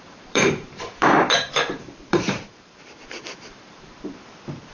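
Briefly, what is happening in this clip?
Glass and china clinking and knocking as a glass jar and dishes are handled on a tea table.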